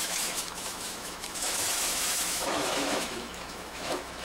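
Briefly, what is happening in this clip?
Scattered light rustles and small knocks of handling.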